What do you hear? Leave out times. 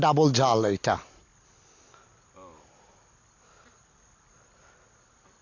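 Insects singing in a garden.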